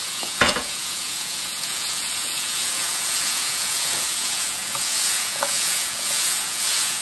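Scallops, king oyster mushrooms and peppers sizzling loudly in a frying pan over high heat as they are stirred with a wooden spatula. There is a single sharp knock about half a second in. Near the end the sizzle swells in waves as the pan is shaken.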